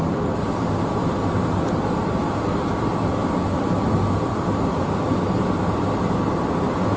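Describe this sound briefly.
Boeing 777-300 airliner's jet engines as it rolls out on the runway after landing. The noise is louder.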